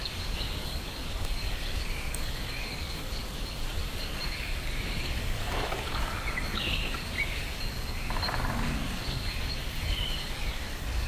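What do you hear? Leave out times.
Steady background hiss and low hum with scattered faint high-pitched chirps, and a few sharp clicks.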